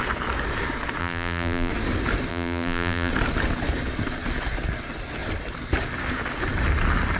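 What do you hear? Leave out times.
Mountain bike descending a dirt downhill trail, heard through a GoPro action camera: steady wind rush on the microphone, with tyres and bike chattering over the ground.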